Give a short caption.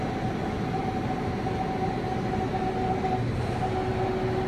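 Johnford VMC1300HD vertical machining center's axis drives running as the axes traverse: a steady two-note whine over a constant machine hum.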